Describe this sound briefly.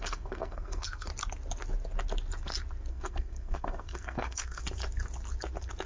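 Close-miked eating: biting and chewing a glossy brown wrapped roll, with irregular crunches and wet mouth crackles, over a steady low hum.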